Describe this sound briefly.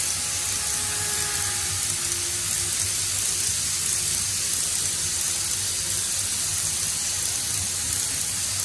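N-gauge model trains (TOMIX E231 series) running on plastic track: a steady hissing rumble of small wheels rolling over the rail joints, with a low hum beneath and a few faint brief whines.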